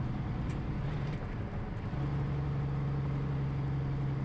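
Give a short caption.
Semi-truck diesel engine heard through its exhaust stacks, a loud, deep, steady drone.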